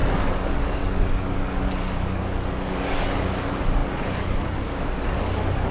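Gulf surf washing onto the beach, the hiss swelling with each wave about every four seconds, with wind rumbling on the microphone. Under it runs the steady hum of an engine.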